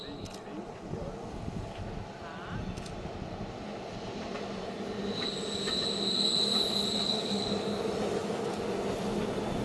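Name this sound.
train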